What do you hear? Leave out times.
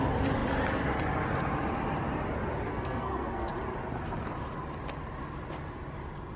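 A vehicle engine running steadily somewhere.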